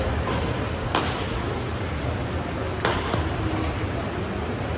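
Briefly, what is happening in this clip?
Badminton rally.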